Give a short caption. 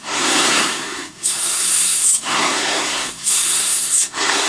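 A person breathing hard while blowing up a 36-inch latex balloon (Q36) by mouth.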